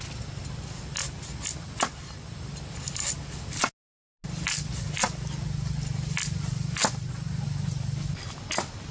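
A cleaver chopping carrot into rounds on a wooden chopping block: sharp, separate knocks at uneven spacing, about one a second. The sound cuts out completely for half a second a little before halfway.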